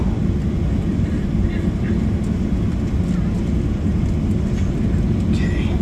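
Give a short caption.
Steady low rumble inside the cabin of a Boeing 737-700 as it taxis onto the runway, its CFM56-7B turbofan engines at taxi power.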